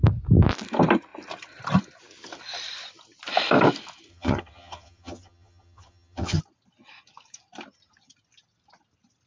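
Irregular short scrapes, rustles and knocks from a hand fishing line being hauled in over the gunwale of a wooden outrigger boat, loudest about half a second in and again about three and a half seconds in.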